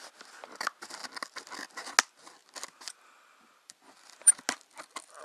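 A cardboard shipping box and its plastic wrapping handled right at the microphone as the package is worked open: irregular sharp clicks and scrapes with rustling between them, the loudest click about two seconds in and two more a little after four seconds.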